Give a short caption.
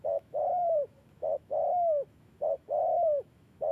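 Spotted dove bow-cooing.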